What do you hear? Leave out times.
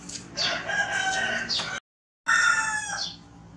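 Rooster crowing in two long calls.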